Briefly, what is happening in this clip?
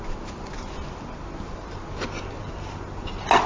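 A small hinged wooden box handled on a paper-covered table: faint light taps and rubbing.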